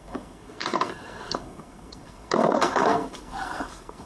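Hard plastic and metal kayak mounting parts being handled: a few light clicks about a second in, then a louder clatter of knocks lasting most of a second about two and a half seconds in.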